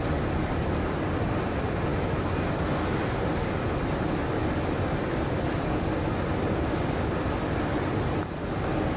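Long metro-station escalator running: a steady, loud rumble and hiss of the moving steps and machinery, dipping briefly near the end.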